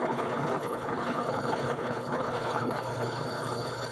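Drill press motor running steadily with a constant hum while a small twist bit drills a hole in a steel piece held in locking pliers.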